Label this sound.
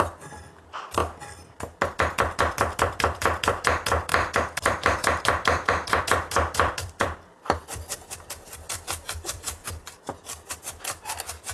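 knife chopping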